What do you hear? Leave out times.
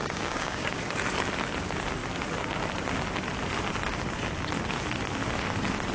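Steady rain falling on wet city pavement and street, a continuous patter with many small drop ticks.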